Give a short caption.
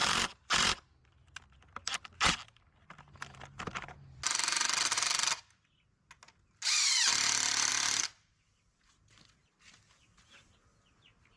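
Power drill running in a string of short bursts.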